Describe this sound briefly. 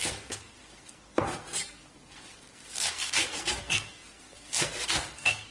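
Chef's knife chopping a stack of perilla leaves on a wooden cutting board: runs of quick, sharp knocks of the blade on the board, with short pauses between runs.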